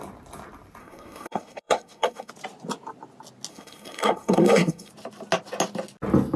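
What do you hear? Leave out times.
Kitchen handling sounds: a run of light clicks and taps from utensils and dishes.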